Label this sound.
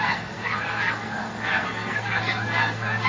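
goose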